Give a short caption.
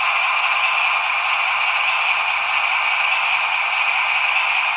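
Jouef HO-scale model of the BB 67455 diesel locomotive running slowly over the track and points: a steady hissing rattle from its motor, gears and wheels on the rails.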